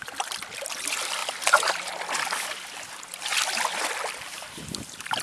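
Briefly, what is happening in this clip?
Kayak paddle strokes: the blades dipping and pulling through the water.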